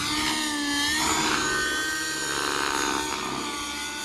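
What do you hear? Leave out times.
Radio-controlled model helicopter in aerobatic flight, its engine and rotors making a high whine that swoops up and down in pitch as it flips and passes.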